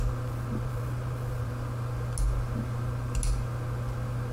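A few faint computer mouse clicks, about three, spread out over a steady low hum.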